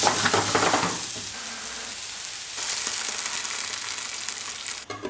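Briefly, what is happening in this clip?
Sliced onions sizzling in hot oil in a frying pan, with scraping clicks from stirring.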